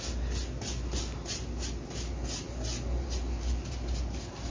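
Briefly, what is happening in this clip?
Paintbrush bristles stroking paint onto wooden baseboard trim.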